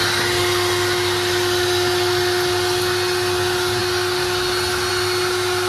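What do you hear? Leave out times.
Vacuum cleaner running steadily with a constant motor whine while soot is cleaned from a masonry bread oven during chimney sweeping.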